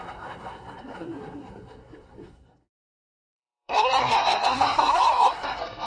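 Laughter fading away over about three seconds, then a second of dead silence, then a new, louder burst of laughter that starts suddenly about three and a half seconds in.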